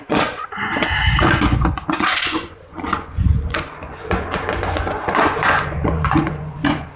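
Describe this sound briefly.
Hard plastic clicks and knocks from a rice cooker's housing and parts being handled as it is closed up and switched on: a long irregular run of sharp taps, some of them loud.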